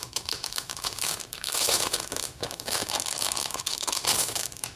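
Thin plastic packaging crinkling and rustling as it is handled and pulled open, a quick run of crackles that stops shortly before the end.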